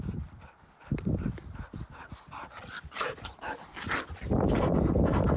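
A dog panting close by, over soft footsteps scuffing in loose sand. Near the end a loud rush of wind noise on the microphone takes over.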